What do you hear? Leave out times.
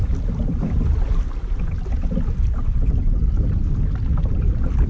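Kayak gliding down a river.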